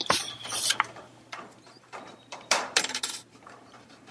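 Offset tin snips cutting sheet-metal apron flashing: a few short, quiet snips spaced out, as the flashing edge is scribed to fit the profile of the corrugated roof sheets.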